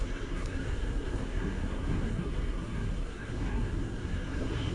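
Motorcycle engine running steadily under a constant rush of road noise.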